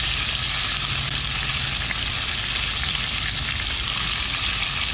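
Battered speckled trout fillets deep-frying in hot oil in a cast-iron pot: a steady sizzle.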